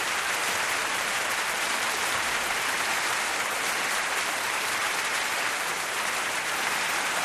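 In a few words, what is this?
crowd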